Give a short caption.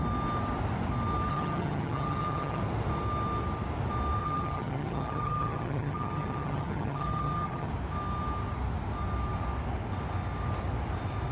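Peterbilt 520 front-loader garbage truck backing up.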